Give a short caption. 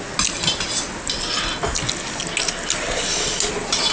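Eating at the table: scattered light clicks and clinks of a spoon and steel bowls, with faint chewing. A short vocal sound with falling pitch opens it and is the loudest moment.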